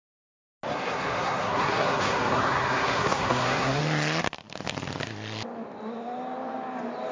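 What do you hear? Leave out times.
Rally cars at speed on snow-covered gravel stages, engines revving hard with the pitch repeatedly climbing and dropping through gear changes and lifts as the cars pass.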